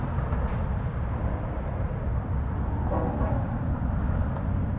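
Steady low rumble of road traffic driving through a rail crossing, mixed with a diesel freight locomotive's engine running.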